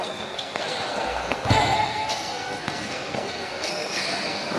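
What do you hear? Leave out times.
Indoor futsal game in a reverberant sports hall.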